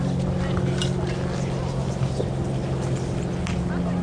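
Steady low mechanical hum of a running engine or machine, with faint distant voices. A single sharp smack comes near the end.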